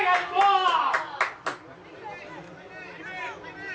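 Spectators clapping in a quick, steady rhythm while shouting a cheer for the players. The clapping and shouting stop about halfway through, leaving quieter crowd chatter.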